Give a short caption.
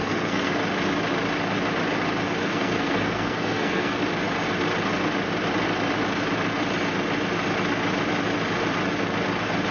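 Engine-driven bandsaw sawmill running steadily under load as its band blade cuts lengthwise through a log, with water lube spraying onto the blade.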